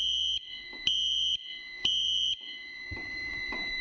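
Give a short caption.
Fire alarm horns on a demonstration board sounding together in alarm after a tripped photoelectric smoke detector. There is a pulsing tone in a repeating pattern, typical of the temporal code-3 setting, over a steady high tone, with regular sharp clicks.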